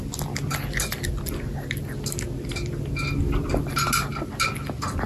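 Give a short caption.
Yorkshire terrier chewing treats, with irregular crisp crunches as it bites down on them.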